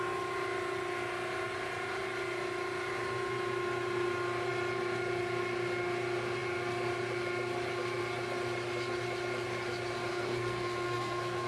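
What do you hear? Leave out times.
A Simtester's electric drive spinning a big-block Chevrolet 496 stroker engine without firing it, to push oil through it and check for leaks and compression. It starts up at once and runs at a steady speed with a constant-pitched mechanical whir.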